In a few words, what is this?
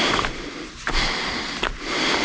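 breathing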